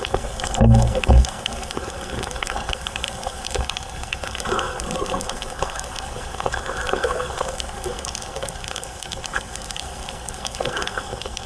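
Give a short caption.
Underwater reef ambience heard through an action camera's waterproof housing: a steady wash of water noise with a constant crackle of faint clicks.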